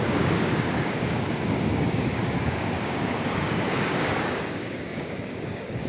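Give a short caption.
Ocean surf breaking and washing up the beach in a strong tide.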